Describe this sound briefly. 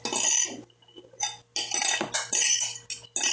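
Metal spoon and fork scraping and clinking against a plate in short, irregular bursts while someone eats.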